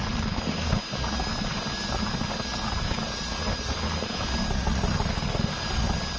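Electric drill driving a whisk-type groundbait mixer, running steadily at speed with a high motor whine as it churns dry powdered groundbait and earth in a plastic bucket.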